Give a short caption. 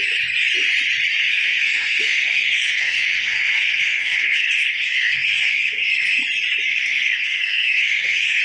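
A large flock of 18-day-old goslings peeping all together in a steady, high-pitched chorus.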